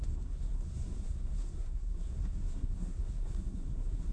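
Car driving on a stony dirt road, heard from inside the cabin: a steady low rumble of tyres and engine, with a few faint ticks.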